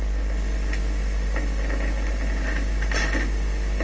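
Steady low electrical hum, with faint scattered ticks and a brief rustle about three seconds in.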